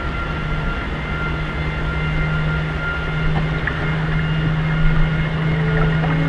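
Fast passenger ferry under way, its engines giving a steady low hum with a fainter steady whine above it over a wash of noise.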